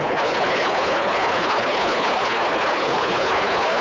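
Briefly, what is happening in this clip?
Heavy military vehicle engines, tanks and army trucks, running in a steady loud din.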